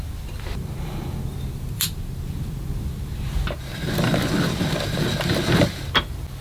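A sharp click about one and a half seconds in, then a plastic yarn ball winder cranked by hand for about two seconds, whirring and rattling as it winds handspun yarn into a ball, ending with another click.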